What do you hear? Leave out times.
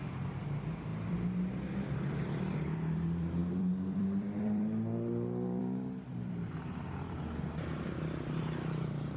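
Toyota Great Corolla engine through an NDK DK-03v3 aftermarket muffler on the original header and resonator.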